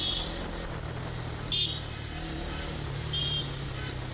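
Motorcycle fitted with an aftermarket exhaust, cruising at a steady engine speed with wind rushing past. Three short high beeps cut through: one at the start, one about two seconds in and one near the end.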